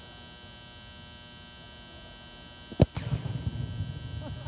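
A single sharp, loud thud about three seconds in: a kicker's foot striking an American football held on the turf for a place kick.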